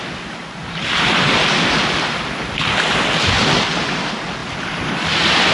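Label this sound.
ocean waves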